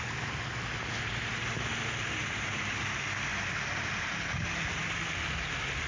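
Steady rush of falling water from a garden waterfall, with a faint low hum underneath and a brief low thump about four seconds in.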